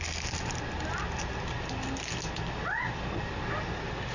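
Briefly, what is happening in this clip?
Trading cards clicking and sliding against each other as a pack is flipped through by hand, over a steady low hum.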